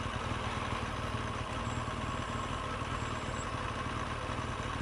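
Motorcycle engine idling steadily at a standstill, a low, even running sound.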